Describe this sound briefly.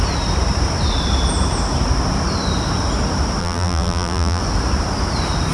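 Outdoor ambience: a steady high insect drone.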